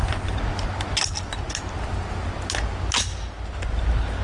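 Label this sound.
rifle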